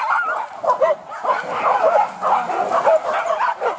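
Hunting dogs yelping and baying in rapid, overlapping high yelps, giving tongue on the chase of wild boar.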